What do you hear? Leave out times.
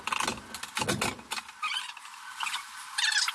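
Hands working electrical cables into a steel breaker panel.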